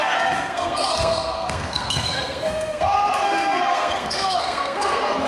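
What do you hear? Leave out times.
A basketball being bounced on a wooden gym floor during live play, with the indistinct voices of players and spectators throughout, in a reverberant hall.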